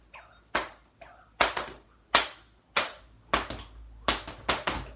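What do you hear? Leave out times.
A short braided snakewhip, about two feet long, cracked over and over with its popper.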